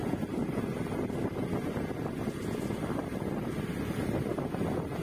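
Wind rumbling on the microphone of a moving vehicle travelling along a road, a steady, loud low buffeting with road and engine noise underneath.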